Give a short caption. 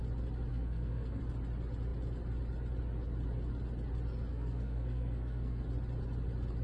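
A steady low hum and rumble with no voices, unchanging throughout.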